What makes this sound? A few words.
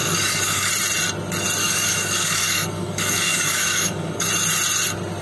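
lapidary wheel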